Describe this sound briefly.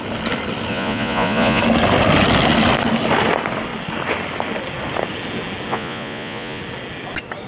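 Downhill mountain bike passing along a dirt forest trail.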